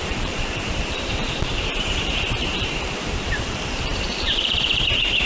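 Distant forest songbirds over a steady hiss, with a rapid trill of evenly spaced notes near the end. A single sharp click just under one and a half seconds in.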